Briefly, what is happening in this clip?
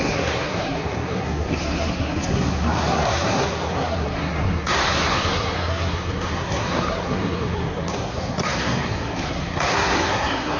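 Badminton rally: several sharp racket strikes on a shuttlecock, with short high shoe squeaks on the court floor between them, ringing in a large hall.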